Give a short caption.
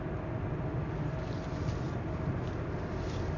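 Distant diesel freight locomotive engines running with a steady low drone, slowly growing louder as the train approaches.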